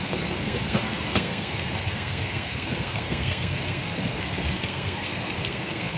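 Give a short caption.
Steady rain falling.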